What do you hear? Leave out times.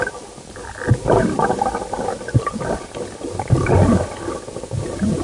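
Muffled underwater sound picked up by a camera below the surface: a low rumble of moving water with irregular thumps and swishes as the diver swims up toward the surface.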